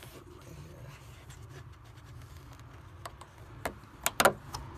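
Hand and fingers rubbing close to the phone's microphone over a steady low rumble, with a few sharp clicks from about three seconds in, the loudest pair near four and a half seconds.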